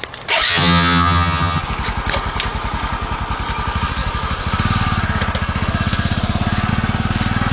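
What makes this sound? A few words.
motorcycle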